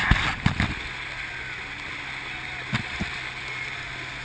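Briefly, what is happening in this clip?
Rushing and sloshing river water around a kayak.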